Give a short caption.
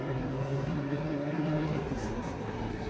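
Mitsubishi Pajero Sport driving on a snow-covered road, heard from inside the cabin: a steady mix of engine and tyre noise.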